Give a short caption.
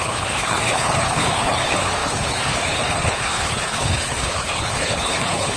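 Outdoor ambience: many short, high bird chirps over a steady low rumble.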